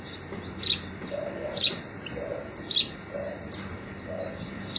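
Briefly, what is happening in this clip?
Small garden birds calling.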